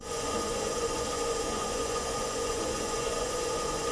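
Steady hum of the heat pump inside the Perseverance rover, picked up by the rover's microphone in a test recording during the cruise to Mars. It is a constant hiss with a few steady tones and starts about a quarter second in. The recording shows that the microphone works.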